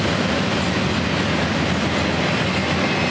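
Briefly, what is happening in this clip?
Double-stack intermodal container well cars rolling past: a steady rumble and clatter of steel wheels on the rails.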